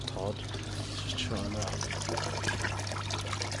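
Water running from a hose into a plastic tub, a steady trickle and splash: dirty water being drained out of a koi pond filter.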